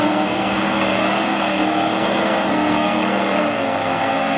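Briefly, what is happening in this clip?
Big mud trucks on huge tyres running through a mud pit, their engines revving hard.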